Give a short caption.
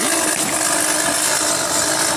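Manual push reel lawn mower whirring steadily as its blades spin and cut grass.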